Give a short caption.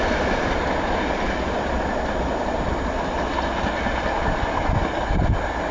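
A steam-hauled passenger train passing loudly, most likely rebuilt Bulleid Battle of Britain class pacific 34067 Tangmere at work with its coaches running over the rails.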